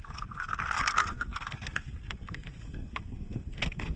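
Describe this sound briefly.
Wind buffeting the microphone in a steady low rumble.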